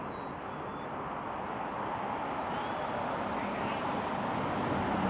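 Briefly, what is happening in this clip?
Road traffic: a steady stream of cars passing one after another.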